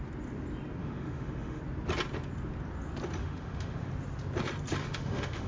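Electric mobility scooter driving along a concrete driveway: its motor drive runs with a steady low hum, and a few sharp clicks and rattles from the scooter come about two seconds in and again near the end.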